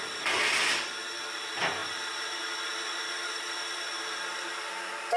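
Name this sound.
steam locomotive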